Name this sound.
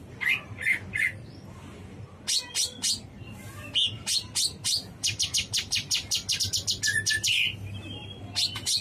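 leafbird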